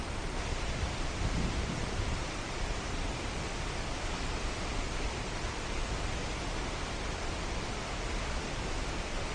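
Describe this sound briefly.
Large waterfall in heavy spring flow: a steady roar of falling water.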